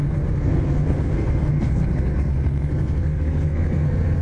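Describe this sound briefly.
Steady cabin noise inside a moving Class 221 Super Voyager diesel-electric train: a constant low drone from the underfloor diesel engine over the rumble of the wheels on the track.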